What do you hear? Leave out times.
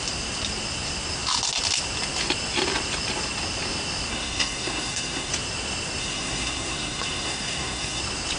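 Steady chirring of night insects, holding two high pitches.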